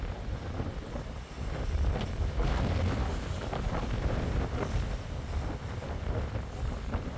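Strong gusting wind buffeting the microphone: a low rumble that swells and falls, loudest about two and a half seconds in, over the rushing of wind-driven choppy water.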